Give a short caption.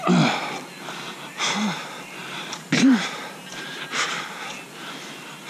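A runner's heavy breathing while running hard: quick, rhythmic in-and-out breaths.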